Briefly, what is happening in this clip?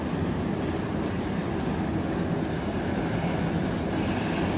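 M62-class diesel locomotive's two-stroke V12 engine running steadily as it moves a train of open coal wagons.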